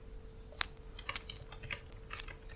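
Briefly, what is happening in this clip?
Typing on a computer keyboard: irregular keystrokes, with a few sharper, louder strokes among them.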